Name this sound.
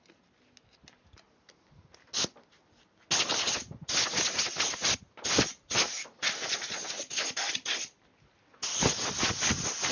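spray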